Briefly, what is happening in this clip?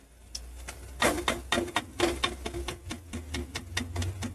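Metal ladle clinking and scraping against an aluminium pot while thick curry gravy is stirred.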